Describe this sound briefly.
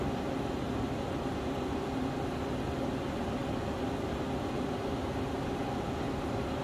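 Steady cockpit noise of a Cessna Citation CJ4 business jet in flight on approach: an even drone of rushing air and its two rear-mounted Williams FJ44 turbofans, with a low hum under it and no change in pitch or level.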